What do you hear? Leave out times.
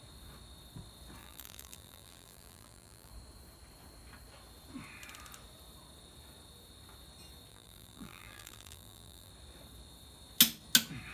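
Torque wrench and socket working DT466E cylinder head bolts to 150 lb-ft: scattered sharp metallic clicks and knocks.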